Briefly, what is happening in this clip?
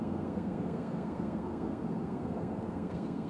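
Car engine and tyre noise heard inside the cabin while driving.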